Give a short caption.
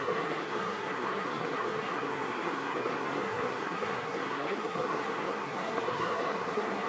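Laboratory fume hood exhaust airflow.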